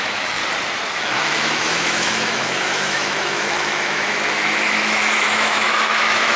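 City street traffic noise, with a vehicle engine humming steadily from about a second in and growing a little louder toward the end.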